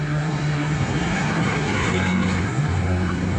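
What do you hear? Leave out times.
A steady low hum.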